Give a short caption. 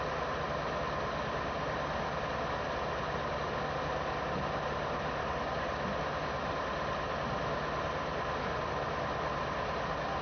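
Claas Lexion 600 combine harvester running steadily while harvesting canola: a continuous machine drone with a steady hum over an even hiss.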